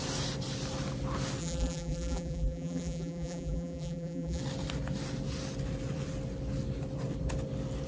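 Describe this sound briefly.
Hands handling a smartphone and screen-protector packaging: soft rustles and light taps.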